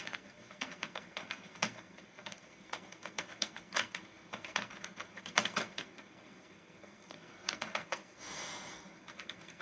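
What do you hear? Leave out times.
Typing on a computer keyboard: irregular runs of keystroke clicks with short pauses between them.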